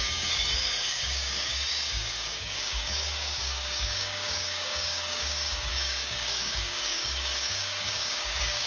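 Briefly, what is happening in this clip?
Angle grinder with a cutoff wheel cutting through a sheet-metal motorcycle rear fender, a steady grinding hiss that gets louder and softer in stretches as the wheel bites into the cut.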